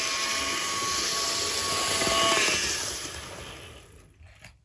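Roco H0 model diesel locomotive (BR 215) running on its track: a steady electric motor whirr and wheel rumble with a thin steady whine. The whine stops about three seconds in and the running noise dies away after it.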